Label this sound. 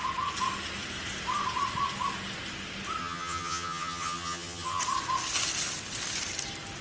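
animal call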